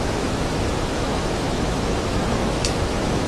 Lithuania, Vyzuonos, under the bridge
distant folliage, some drops of water, silences and car above
Utena, Lithuania